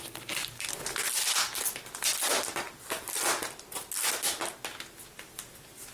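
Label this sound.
packaging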